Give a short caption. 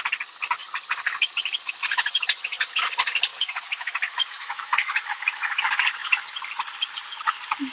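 Small gasoline engine of a tea-plantation monorail cart running, heard as a rapid, irregular clatter through thin live-stream phone audio.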